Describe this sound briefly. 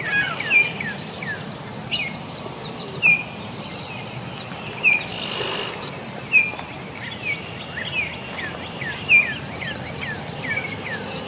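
Small wild birds calling over a steady outdoor hiss.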